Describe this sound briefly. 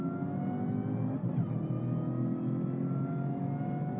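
A car engine at full throttle.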